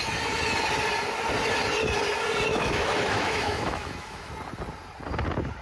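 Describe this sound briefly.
Amtrak Acela Express trainset passing close by at speed.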